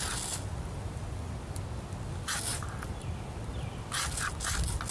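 A knife blade scraped hard down a firesteel (ferrocerium rod), several quick rasping strikes in bursts: one pair at the start, one about halfway, then a quick run of four or five strikes near the end, throwing sparks into a pile of wood shavings to light a fire.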